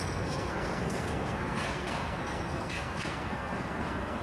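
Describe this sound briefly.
Running noise inside a 71-933 "Lev" low-floor tram, growing louder as it picks up speed, with a high steady wheel squeal and scattered clicks from the rails.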